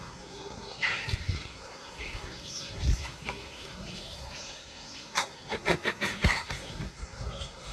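Small birds chirping here and there, with a quick run of sharp clicks about two-thirds of the way in and a few dull low knocks.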